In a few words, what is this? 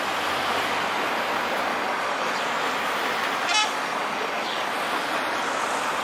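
tram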